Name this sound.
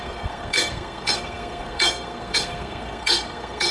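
crossing bell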